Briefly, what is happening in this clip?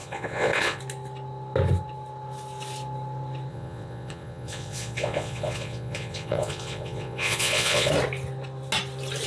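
Electric mini food chopper running, chopping a coriander and garlic mix.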